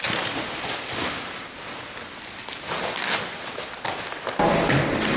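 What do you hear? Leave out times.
Bubble wrap and clear plastic wrapping being handled and pulled apart, crinkling and crackling in short irregular bursts.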